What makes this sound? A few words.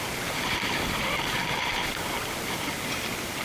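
paddle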